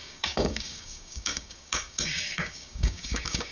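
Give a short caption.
Irregular knocks and clicks of a hard-disk drive's metal base being handled and turned over on the table, with a screwdriver bit clicking against the screws around the spindle motor.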